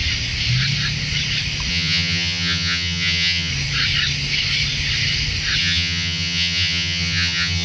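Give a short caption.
A steady chorus of night insects, a dense high chirring made of many rapid short pulses, over a low steady hum.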